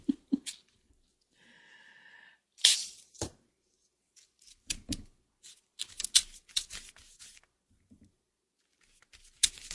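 Flat paintbrush brushing and dabbing on watercolour cardstock in short, scratchy strokes, with a few light knocks against the desk.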